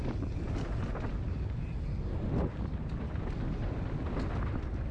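Wind buffeting a helmet-mounted camera's microphone as a downhill mountain bike descends fast over a dirt trail, with a constant low rumble from the tyres on loose ground and scattered clicks and knocks as the bike rattles over bumps. A heavier thump comes about two and a half seconds in.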